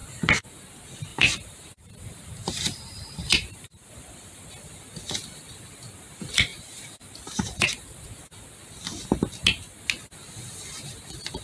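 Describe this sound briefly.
Diamond painting pen setting round drills onto the adhesive canvas.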